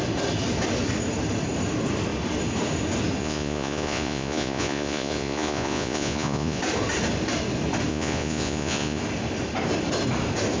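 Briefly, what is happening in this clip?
A moving train heard from inside the carriage: a steady rumble of wheels on the track with frequent clicks as they cross rail joints, a few of them louder.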